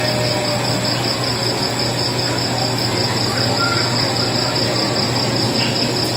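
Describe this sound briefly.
Crickets chirping in a steady, evenly pulsing high trill, over a low steady hum.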